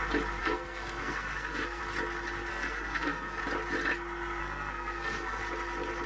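Paoloni old-brick cleaning machine running steadily while a brick is pressed against its spinning scraper blades and wire brushes, scraping and grinding mortar off the brick, with irregular knocks as the brick catches the blades, the sharpest about half a second in.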